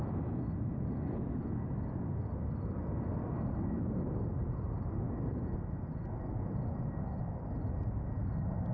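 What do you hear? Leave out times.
Jet engines of an Airbus A320 on final approach, a steady low rumble.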